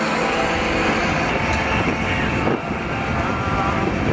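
Steady road and wind noise of a vehicle cruising at highway speed.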